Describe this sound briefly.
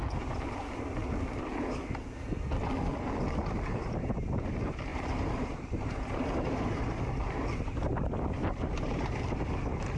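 Wind buffeting the microphone and knobbly tyres rolling fast over a dirt trail on a descending full-suspension mountain bike, with frequent knocks and rattles from the bike over bumps and berms.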